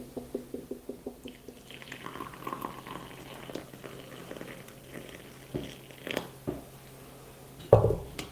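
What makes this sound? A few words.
siphon coffee maker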